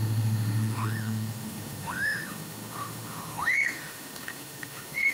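Two-week-old snow Bengal kittens mewing: four short, high-pitched mews that rise and fall, over a low steady purr that stops about two-thirds of the way through.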